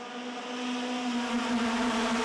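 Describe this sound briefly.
A pack of Mazda MX-5 Cup race cars at full throttle on the green-flag start, their four-cylinder engines passing in a dense, steady drone.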